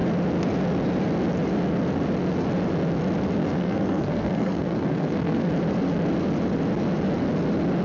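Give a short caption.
Jet engines at takeoff thrust with a steady, loud rumble from the runway, heard inside the cabin of a Boeing 767-200 during its takeoff roll.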